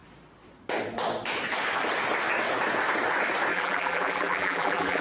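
Audience applauding: a few separate claps about a second in, then steady, dense applause.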